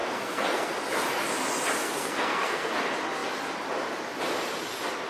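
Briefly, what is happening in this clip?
R42 subway train passing at speed through an underground station.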